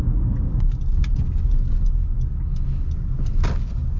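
Cabin noise of a K24-engined Honda CR-V driving at low speed: a steady low engine and road rumble, with scattered light clicks and a brief rattle near the end.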